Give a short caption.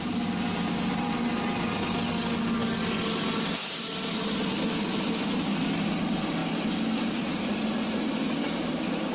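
CSX intermodal freight train approaching without sounding its horn, its diesel locomotives, a GE C40-8W among them, growing steadily louder.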